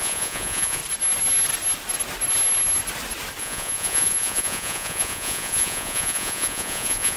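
Swiwin 300 model jet turbine engine running: a steady rushing roar with a thin, high-pitched whine above it.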